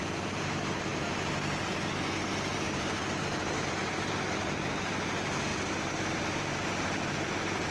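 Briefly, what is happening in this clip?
Diesel engine of an Eicher transit concrete mixer truck running steadily.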